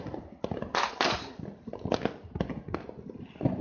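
Dense, irregular pops and bangs of firecrackers and fireworks going off one after another, with a hissing burst about a second in.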